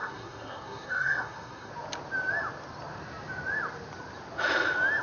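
A bird calling repeatedly, a short whistled note that rises and then drops, about five times at an even pace. A brief hiss-like noise comes near the end.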